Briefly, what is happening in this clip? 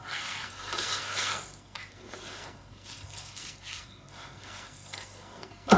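Parchment paper rustling and a silicone spatula scraping in a metal baking tin as brownie batter is spread.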